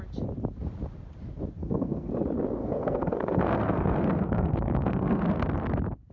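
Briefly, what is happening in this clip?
Strong wind buffeting the microphone.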